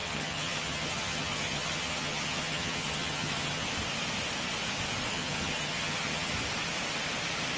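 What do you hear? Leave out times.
Paulina Falls, a double waterfall, pouring over a rock ledge: a steady, even rush of falling water.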